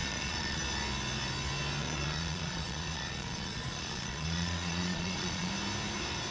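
Lithium-ion battery-powered Ronin rope ascender's electric motor running steadily as it hauls a climber up the rope, a low drone whose pitch wanders and rises a little about four and a half seconds in.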